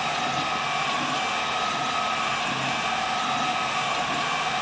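Algolaser DIY kit diode laser engraver running as it engraves: a steady whir from the laser module's cooling fan and the stepper motors driving the head, with a few held tones over the noise.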